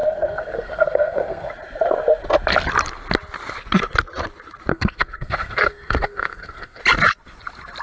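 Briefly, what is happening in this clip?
Swimming-pool water sloshing and gurgling around a waterproof camera as it dips under the surface and comes back up, muffled while underwater. Many sharp splashes and drips strike the housing.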